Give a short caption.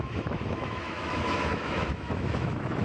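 Airbus A380's four jet engines at takeoff thrust as it climbs overhead.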